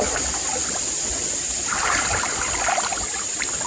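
Water sloshing and splashing irregularly around a child's legs as he wades through shallow river water.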